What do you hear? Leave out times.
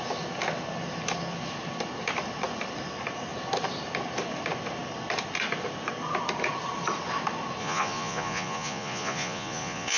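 Sparse, irregular clicks and taps of a screwdriver and small screws against the hard plastic housing of a Hyundai Veloster power-folding side mirror as it is being taken apart.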